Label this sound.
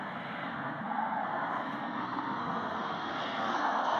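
jet aircraft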